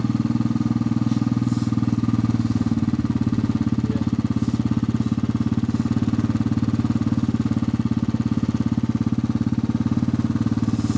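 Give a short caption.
Motorcycle engine running at a steady speed while riding.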